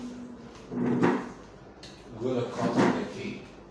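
Plastic chair scraping across the floor in two strokes, about a second in and near three seconds in, as it is pulled up to the table and sat on.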